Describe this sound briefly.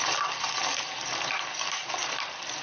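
Hot oil sizzling and crackling around a wet ground masala paste just added to cooked black-eyed peas and curry leaves in a pot.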